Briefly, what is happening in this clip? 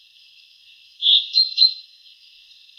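Birdsong.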